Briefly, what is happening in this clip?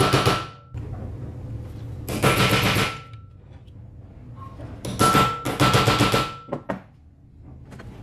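Clicks and scrapes of metal chainsaw parts being handled.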